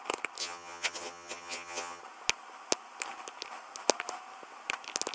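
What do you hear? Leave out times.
Typing on a computer keyboard: quick, irregular key clicks in runs with short pauses as code is entered.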